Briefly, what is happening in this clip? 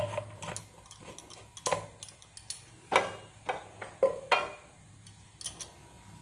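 Stainless-steel oil container and a small measure clinking and knocking against a frying pan and the stovetop, about seven separate hits, each with a short metallic ring.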